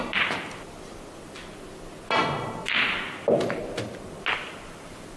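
Snooker balls clicking: the cue tip striking the cue ball and the balls knocking into each other and the cushions, about seven sharp clicks with the loudest pair about halfway, the first of them ringing briefly.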